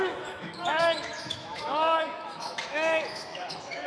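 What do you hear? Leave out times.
Live basketball game sound in a gym: the ball bouncing on a hardwood floor and sneakers squeaking in short sharp chirps as players cut, with the room echoing.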